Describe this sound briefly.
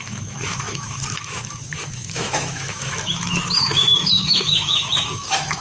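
Puppies eating cooked rice from a metal tray: irregular chewing, smacking and snuffling, with clicks of teeth and muzzles on the tray. Short bursts of high-pitched chirps come and go several times.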